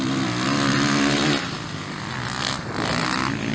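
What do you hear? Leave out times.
Motocross bike engines revving hard and easing off as riders race past, the pitch rising and falling again and again, with a few sudden jumps in the sound.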